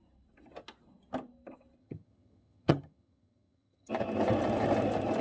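A few light clicks. Then, about three and a half seconds in, a Singer C5205 sewing machine starts stitching and runs steadily.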